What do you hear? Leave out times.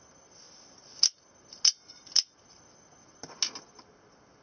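Sharp metal clicks from automatic knives being handled.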